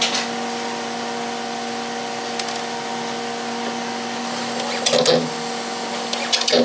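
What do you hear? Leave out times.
Sharp knocks on the wooden cabinet as its panels are fitted, single or in quick groups of two to four, over a steady workshop machine hum.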